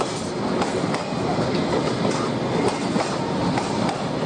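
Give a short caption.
A Class 66 diesel-electric freight locomotive, with an EMD two-stroke V12 engine, running as it draws slowly closer and passes, growing louder. Its train of loaded hopper wagons follows, rumbling and clattering over the rail joints with some wheel squeal.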